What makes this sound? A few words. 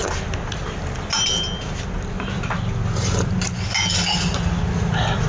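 cutlery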